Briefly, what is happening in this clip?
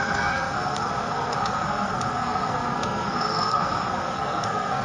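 A few faint computer mouse clicks, scattered and irregular, over a steady background hiss.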